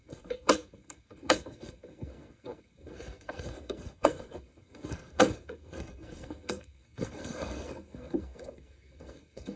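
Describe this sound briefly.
Irregular clicks, taps and knocks, with some rustling, from hands and a screwdriver working on a Sanitaire upright vacuum as its handle screws are started.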